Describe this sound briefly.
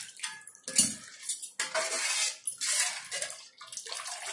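Liquid poured in repeated splashes from a steel vessel into a large aluminium pot of thin curry, with light clinks of metal on metal.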